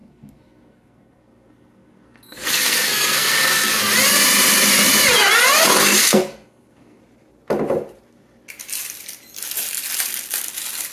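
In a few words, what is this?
drill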